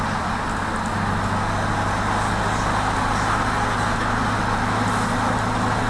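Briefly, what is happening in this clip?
Inside a marshrutka minibus on the move: a steady low engine hum over road and tyre noise, the engine note shifting slightly a couple of times.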